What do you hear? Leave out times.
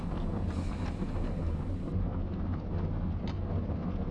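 A steady low rumble with faint, scattered short clicks over it.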